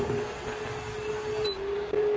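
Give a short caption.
Induction cooktop humming with a steady mid-pitched tone under an empty pan, with short high beeps from its touch controls as the power setting is changed.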